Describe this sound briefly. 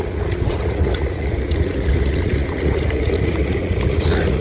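Water and mud sloshing, with small splashes and clicks, as rice seedlings are pushed by hand into a flooded paddy field, over a steady low rumble of wind on the microphone.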